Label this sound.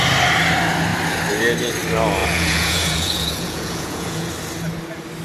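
vehicle engine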